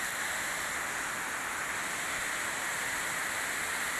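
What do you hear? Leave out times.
Torrent of brown floodwater rushing over rocks: a steady, loud rushing of churning water.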